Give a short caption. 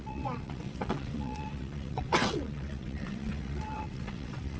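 Store background: a steady low hum with faint voices.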